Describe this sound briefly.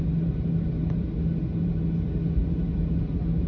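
Steady cabin rumble of a Boeing 737-800's CFM56-7B engines and airframe while the airliner rolls slowly on the ground before takeoff, heard from a window seat over the wing.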